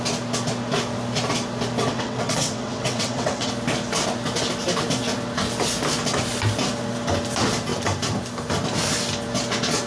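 LG dishwasher running mid-cycle: a steady low hum with many irregular ticks and clicks, one sharper click about seven and a half seconds in.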